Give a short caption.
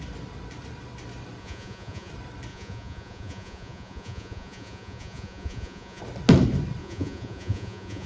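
Bowling-alley ambience of balls rolling on the lanes.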